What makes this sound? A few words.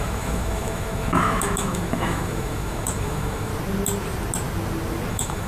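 computer mouse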